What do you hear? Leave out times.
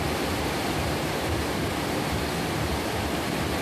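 Heavy rain pouring down in a loud, steady hiss that does not let up.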